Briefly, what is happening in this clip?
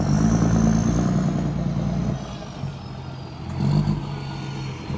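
Scania P-series truck's diesel engine pulling through a dual-tip diffuser exhaust, rising and falling in pitch as it accelerates and drops back between gears.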